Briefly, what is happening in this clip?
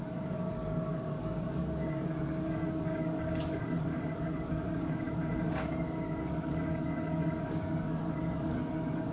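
Steady machine hum of a commercial kitchen with the gas range's burners lit, holding a few unchanging tones.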